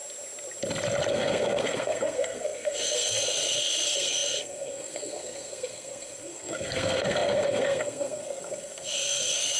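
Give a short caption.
Scuba diver breathing through an open-circuit regulator underwater: a short hissing inhale through the demand valve.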